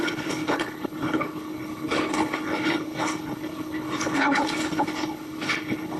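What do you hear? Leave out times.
Scattered wooden clicks, knocks and rubbing as a kerfed wooden strip is handled and pressed around the rim of a round wooden tabletop, with a few sharper knocks among them. A faint steady hum runs underneath.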